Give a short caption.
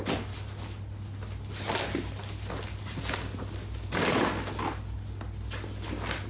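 The fabric of a photo softbox rustling and bumping as two kittens scramble and pounce in it: a string of short scuffles.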